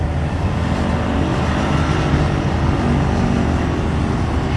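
The Rotax 582 two-stroke engine and propeller of a Carlson Sparrow II ultralight running steadily at low power as the plane taxis on grass.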